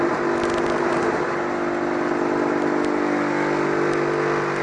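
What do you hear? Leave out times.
Semi-automatic brick-making machine running.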